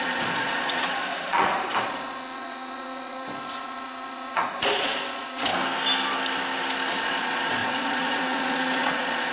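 Behringer HBP 263A automatic horizontal metal-cutting band saw running in its automatic cycle: a steady hum with a faint high whine. Two pairs of sharp metallic clunks from the machine come about a second in and again about four seconds in.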